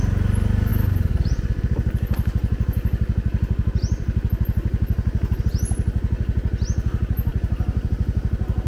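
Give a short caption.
A small motorcycle engine idling with a steady, even putter.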